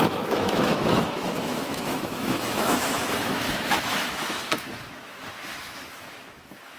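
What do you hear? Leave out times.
Plastic sled dragged over snow.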